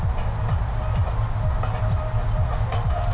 Berlin, Tempelhofer Feld - field ambience /w percussion, birds and crickets
20:37 Berlin, Tempelhofer Feld - field ambience
Deutschland, 26 July